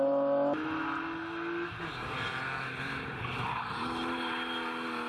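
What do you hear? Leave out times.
A rally-prepared BMW E36 320i's straight-six engine revving hard. The pitch climbs steadily through each gear and drops away on braking and downshifts, and the note jumps abruptly several times. There is tyre skidding on the gritty tarmac as the car slides through the corners.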